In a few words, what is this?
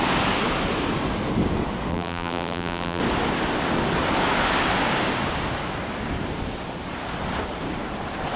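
ocean waves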